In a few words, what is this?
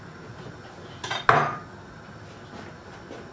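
frying pan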